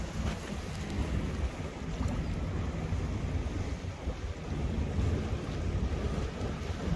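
Wind buffeting the microphone by the sea: a steady rumbling noise with a faint low hum beneath it.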